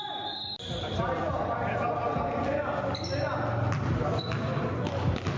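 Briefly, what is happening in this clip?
Basketball bouncing on a gym's hardwood floor with short high sneaker squeaks, under voices echoing in a large hall.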